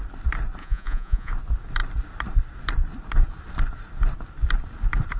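Brisk walking on packed snow with Nordic walking poles: steady footfalls at about two steps a second, with sharp clicks from the poles' tips striking the icy path.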